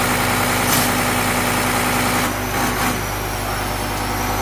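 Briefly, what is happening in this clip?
Diesel injection pump test bench running steadily, its drive motor turning an inline injection pump that is pumping fuel through the test nozzles, with a steady low hum.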